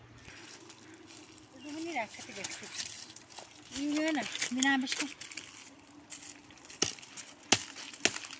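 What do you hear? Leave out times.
Chopping at the thin branches of a small tree.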